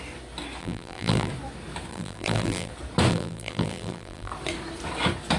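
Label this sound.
spatula on pot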